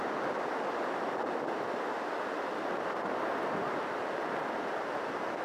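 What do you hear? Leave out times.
Surf breaking on a sandy beach: a steady wash of waves, with some wind on the microphone.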